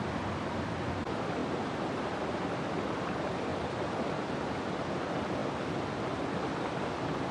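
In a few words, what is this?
stream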